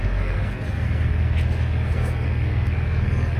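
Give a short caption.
Low, steady rumble of a nearby motor vehicle engine running.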